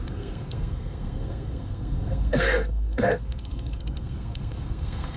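A man coughs twice in quick succession, about half a second apart, over a steady low rumble of wind on the microphone; a quick run of faint clicks follows.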